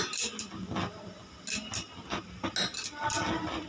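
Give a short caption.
Metal utensils clinking against a steel pot of hot milk that is being curdled with vinegar to make chhena.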